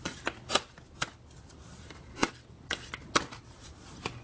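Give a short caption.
A deck of oracle cards being shuffled by hand: an irregular run of soft, sharp card clicks and snaps as the cards slip against one another.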